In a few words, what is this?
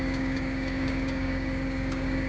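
truck engine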